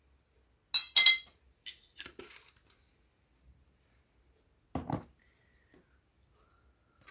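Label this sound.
spoon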